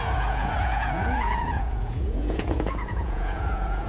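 Drift car's tyres screeching through a long slide while its engine revs rise and fall, with a regular low thump underneath.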